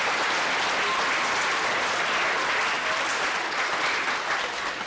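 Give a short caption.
A large audience applauding steadily.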